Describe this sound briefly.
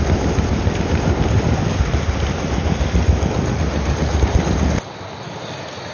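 Loud, steady rumble and rattle of an OO gauge model train running fast along the track, heard from a camera riding on the train.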